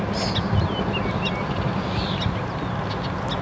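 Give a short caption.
Wild songbirds chirping and calling over a steady outdoor background rush.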